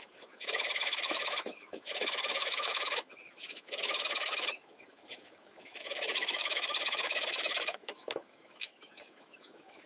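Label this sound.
bamboo scraping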